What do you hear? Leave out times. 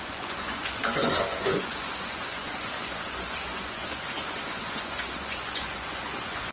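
Steady rain hissing on the roof.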